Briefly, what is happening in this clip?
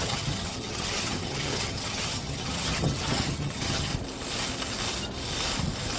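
Hoist chain and the metal launcher hardware clicking and rattling as a Rolling Airframe Missile is lowered into its launcher, with wind on the microphone. There are a few heavier low thumps.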